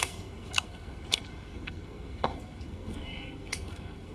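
Metal chopsticks picking through food in a plastic container: a few faint, sharp clicks and taps spaced about a second apart, after a brief soft hiss at the start.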